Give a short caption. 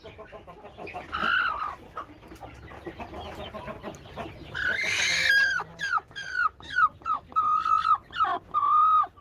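Kampung chickens (Indonesian native chickens) clucking and calling.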